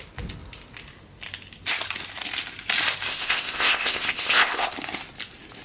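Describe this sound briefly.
Foil wrapper of a 2015 Panini Diamond Kings card pack crinkling as it is opened and handled.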